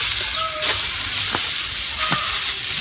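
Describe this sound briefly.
Meat and oil sizzling on the hot plate of an electric heat-welding machine used as a grill at about 300 degrees, with a steady hiss and a few sharp pops of spitting fat.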